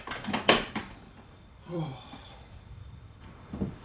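A quick run of sharp knocks and clicks as a door is pushed shut and its latch catches, followed by a single knock near the end.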